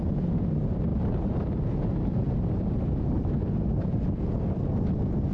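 Wind buffeting the microphone of a riding motorcycle at road speed, with the motorcycle's engine rumbling underneath, steady and loud.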